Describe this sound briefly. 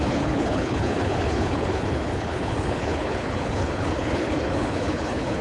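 Freight train cars rolling past: a steady rumble and rattle of steel wheels on the rails.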